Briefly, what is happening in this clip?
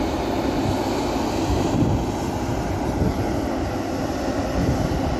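Large engine of construction machinery running steadily, a continuous drone with no breaks.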